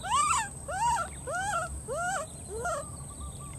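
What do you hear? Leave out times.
Baby monkey crying while it searches for its companion: short, high calls that each rise and fall, coming in bouts of a few at a time.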